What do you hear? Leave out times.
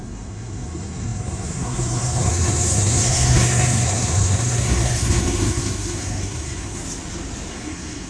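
A freight train passing at close range.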